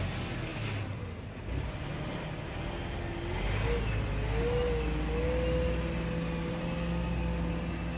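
Sherp ATV's diesel engine running under way, its pitch rising about halfway through and then holding steady.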